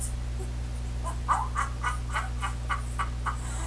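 Chihuahuas at close range making a run of short, quick sounds, about three or four a second, while squirming and licking at someone's face. A steady low electrical hum runs underneath throughout.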